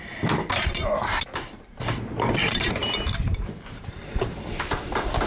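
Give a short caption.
Hand tools working a steel part clamped in a bench vise: irregular scraping and rubbing of metal on metal with clinks and knocks.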